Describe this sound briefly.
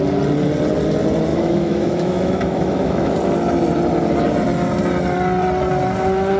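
A motor vehicle engine: first a steady low hum.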